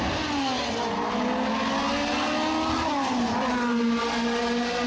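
Formula 2 race car's 2-litre BMW four-cylinder engine accelerating up the hill at high revs. It climbs in pitch, drops sharply at an upshift about three seconds in, then pulls again.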